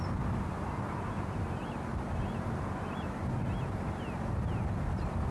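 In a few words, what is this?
birds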